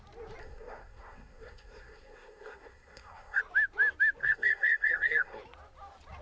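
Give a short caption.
Kangal sheepdogs whining in runs of quick, high-pitched yelps.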